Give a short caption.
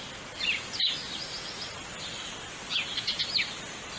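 Small birds chirping and calling.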